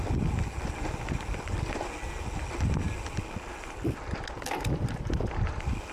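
Riding a gravel bike: wind buffets the microphone in uneven gusts over the tyre noise, with scattered small clicks and rattles from the bike, more of them a little past the middle.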